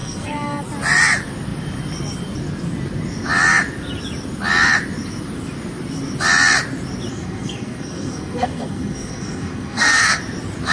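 A crow cawing: about six short single caws at uneven intervals, over a steady low background rumble.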